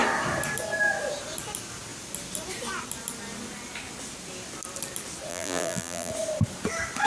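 A rooster crowing faintly in the background: one held call of about a second near the start and another near the end, with a few faint clicks in between.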